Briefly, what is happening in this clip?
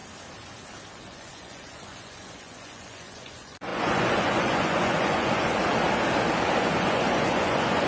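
A low, steady background noise.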